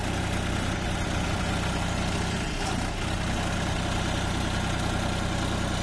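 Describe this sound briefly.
John Deere tractor's diesel engine idling steadily, with a few brief knocks along the way.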